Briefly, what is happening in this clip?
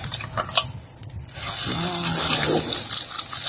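Food sizzling in a hot frying pan.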